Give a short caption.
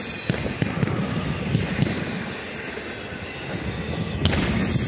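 A BNSF freight train passing at speed, with a steady rumble of wheels on rail that swells and eases.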